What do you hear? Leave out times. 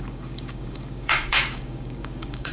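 Cooked crab leg shell cracked and snapped apart by hand.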